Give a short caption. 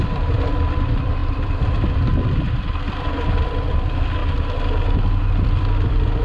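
Work truck driving: engine and road noise with a steady whine running under it.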